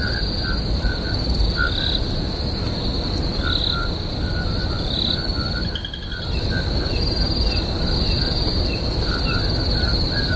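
Crickets chirping in a steady high trill, with shorter, lower chirps coming and going.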